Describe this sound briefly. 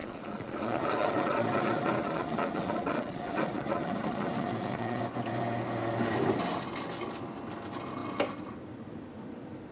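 Keurig single-cup coffee brewer running on its own with no one operating it.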